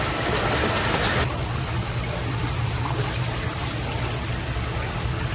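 Steady low hum with a faint trickle of running water, as from an aquarium filter pump. A higher hiss drops away about a second in.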